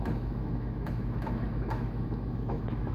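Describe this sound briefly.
Homemade wooden conveyor belt with a roller-chain drive running: a steady low hum under light, irregularly spaced ticks and clicks from the moving mechanism.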